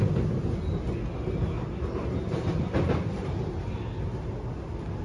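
Interior running noise of a Kawasaki & Nippon Sharyo C751B metro train in motion: a steady low rumble of wheels on rail, with a brief louder rush shortly after the start and a short burst of rattling about two and a half seconds in.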